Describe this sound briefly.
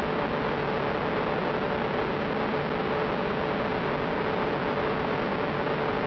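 Aircraft cabin noise in cruise flight: a steady rush of airflow with a constant engine drone carrying a few held tones.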